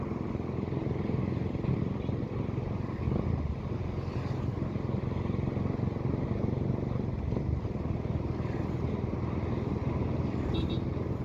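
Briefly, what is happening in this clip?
Small motorcycle engine running steadily at cruising speed, heard from the rider's seat, with road and wind rush.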